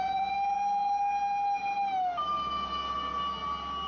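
Fire-engine siren wailing over a steady low hum. It holds one tone, slides down about two seconds in, then jumps to a higher tone and holds it.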